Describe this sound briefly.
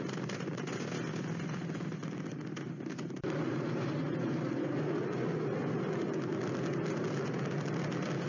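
Rocket launch noise: the engines and boosters giving a loud, steady rushing rumble during lift-off and climb.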